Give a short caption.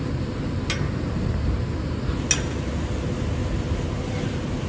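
A few sharp, separate metallic clicks from a socket wrench working the oil pan drain plug loose, over a steady low rumble of shop background noise.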